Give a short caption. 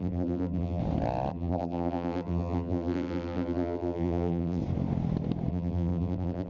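Dirt bike engine heard on board, revving up and down again and again as the bike accelerates, shifts and backs off around a motocross track.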